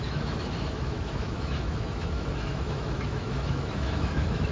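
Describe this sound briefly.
Hokuriku Juki Kogyo narrow-gauge diesel locomotive's engine running steadily as it travels along the sugar mill's light railway, a continuous low rumble.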